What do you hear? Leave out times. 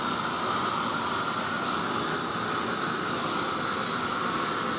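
Steady roaring hiss of gas burners in a glassblowing hot shop, with a hand-held gas torch playing on the glass.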